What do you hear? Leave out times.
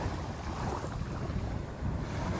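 Steady rushing of wind and sea water, with wind buffeting the microphone.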